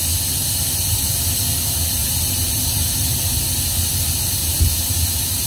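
Steady FM static hiss from a Sony CXA1619 analog FM receiver tuned between stations, played through the amplifier's speakers.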